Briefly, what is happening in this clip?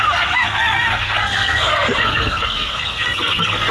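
A flock of young gamefowl chickens peeping and chirping all at once in a dense, unbroken chatter, with a few longer, falling calls among it.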